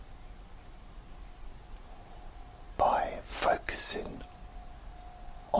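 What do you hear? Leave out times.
A man whispering close to the microphone in three short phrases with long pauses between them. A faint steady hum lies under the gaps.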